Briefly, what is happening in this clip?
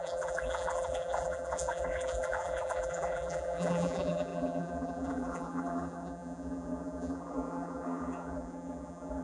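Keurig K-Duo single-serve brewer dispensing coffee into a ceramic mug: the machine hums steadily while the stream splashes into the cup.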